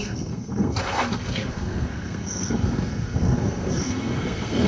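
Safari game-drive vehicle's engine idling with a steady low rumble, with short high chirps every second or so.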